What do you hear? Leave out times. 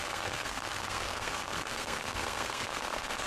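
Steady rain falling, a continuous even hiss of drops.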